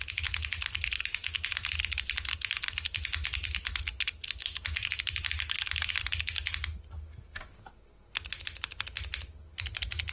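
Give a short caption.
Steady, fast typing on a Ciel60 60% mechanical keyboard with diamond-polished Cherry MX Brown (GHv4) tactile switches on a polycarbonate plate, O-ring mounted, with PBT keycaps: a dense patter of key clacks.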